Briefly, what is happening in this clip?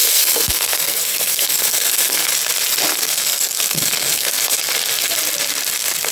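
Raw chicken pieces sizzling as they fry on sliced onions in a stainless steel pot.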